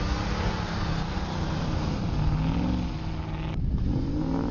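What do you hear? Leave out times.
Lifted pickup truck's engine revving hard while driving through deep snow, its pitch climbing, dropping back and climbing again several times.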